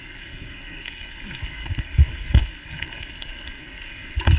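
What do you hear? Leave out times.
Muffled underwater sound of a snorkeler swimming with the camera.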